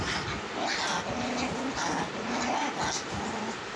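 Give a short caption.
Young German Shepherd puppies play-fighting, giving a string of short growls, whines and high yips.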